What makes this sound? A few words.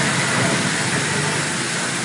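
airbrush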